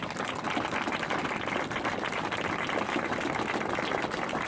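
Crowd applauding, many hands clapping at once; it breaks out suddenly and holds steady.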